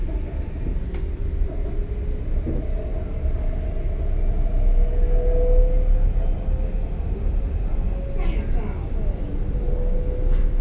from Metropolitan Park station to Ciaotou Sugar Refinery station
Kaohsiung City, Taiwan, 16 May